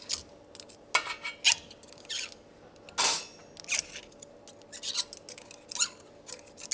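Metal group pick clicking and scraping against the group head of a La Marzocco espresso machine while the last bits of the old rubber group seal are dug out: a string of irregular, sharp clicks and short scrapes.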